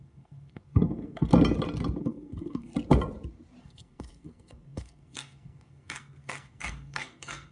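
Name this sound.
pepper mill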